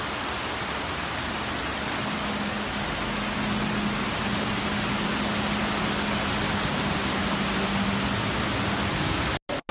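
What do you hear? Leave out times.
Floodwater rushing through a city street: a loud, steady rush of water.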